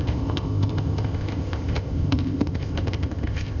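Cab interior sound of a Cummins N14 diesel truck engine running, a steady low drone that drops away about two and a half seconds in, over scattered clicks and rattles of handling close to the microphone.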